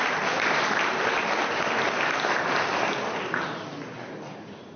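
Audience applauding, a dense clapping that thins and dies away over the last couple of seconds.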